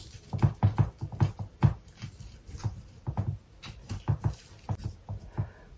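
A thin wooden stick jabbed again and again into gritty potting mix in a glass pot, making an irregular run of soft thuds and scrapes, a few a second.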